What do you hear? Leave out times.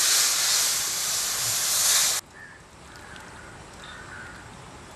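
Water sizzling and hissing loudly as it hits a hot metal pot of quail frying in masala, while the pot is stirred with a metal ladle.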